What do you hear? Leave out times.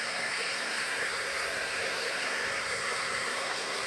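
Hair dryer blowing steadily.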